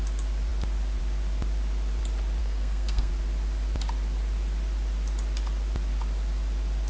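Computer mouse and keyboard clicks, about a dozen scattered sharp ticks, as vertices are extruded and placed one after another. Under them is a steady low electrical hum.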